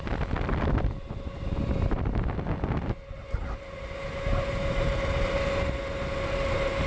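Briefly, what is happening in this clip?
Electric go-kart driven by two 48 V, 1,000 W motors running under power, a steady mid-pitched motor whine over wind and tyre rumble.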